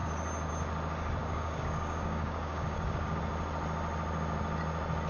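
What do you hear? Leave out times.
John Deere 690B excavator's six-cylinder diesel engine running steadily, with a few short clicks and knocks.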